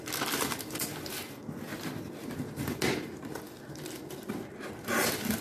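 Scissors cutting packing tape on a cardboard box, then the cardboard flaps being pulled open with crinkling, scraping and tearing of tape. A sharp crack about halfway through is the loudest sound.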